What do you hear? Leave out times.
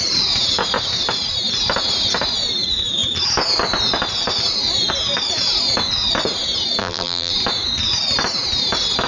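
Fireworks firing a rapid barrage of whistling shots.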